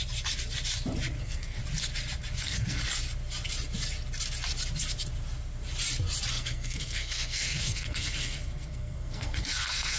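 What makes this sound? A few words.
paper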